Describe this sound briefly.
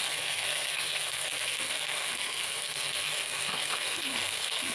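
Sauce and vegetables sizzling steadily in a hot non-stick wok while a spatula stirs them, with faint scraping and tapping of the spatula against the pan.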